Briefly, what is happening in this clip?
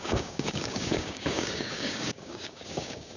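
Rummaging through gear in a car's back seat: irregular rustling and crinkling of plastic bags and packaging, with scattered knocks and clicks.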